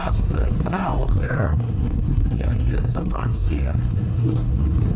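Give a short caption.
Harley-Davidson Dyna Street Bob's Twin Cam 103 V-twin engine running steadily at highway cruising speed, a constant low drone with no change in pace.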